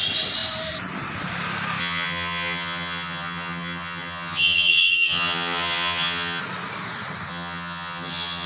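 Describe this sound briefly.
Urban road traffic: motorcycles and cars running past, with short horn toots several times.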